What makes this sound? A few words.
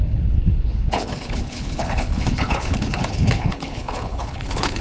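kart trolley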